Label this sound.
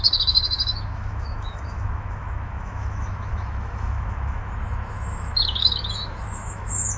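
songbird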